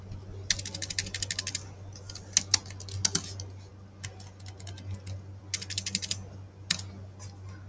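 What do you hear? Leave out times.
Computer keyboard being typed on in several short bursts of rapid key clicks, with pauses between them and a steady low hum underneath.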